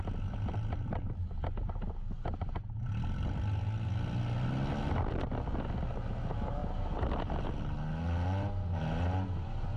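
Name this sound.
van engine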